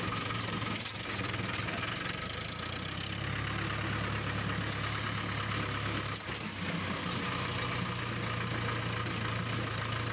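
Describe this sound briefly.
Mahindra 475 tractor's diesel engine running steadily as the tractor is driven slowly along a dirt track, heard close up from on the tractor.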